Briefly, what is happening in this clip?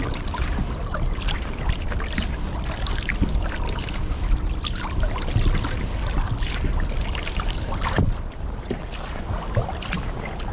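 Sea kayak paddle strokes on calm water: irregular drips, trickles and small splashes from the paddle blades dipping in and lifting out.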